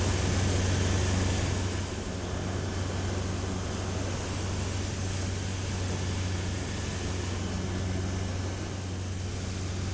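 Microlight aircraft's engine and propeller droning steadily in flight, heard from inside the cockpit over a constant rush of airflow noise. The level dips slightly about two seconds in and then holds steady.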